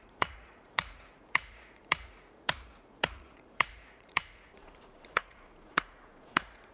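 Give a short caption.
An axe knocking pointed wooden stakes into the ground.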